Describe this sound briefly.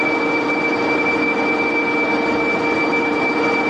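Steady machinery drone with several constant whining tones over a hum, unchanging throughout.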